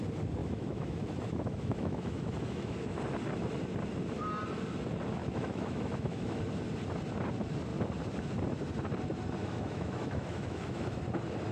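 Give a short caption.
Passenger train running along the track, heard from on board: a steady rumble of wheels on rails with wind buffeting the microphone.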